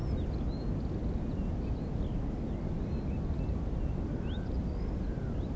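Strong wind buffeting the microphone as a steady low rumble, with faint birdsong of short high chirps and whistles scattered over it.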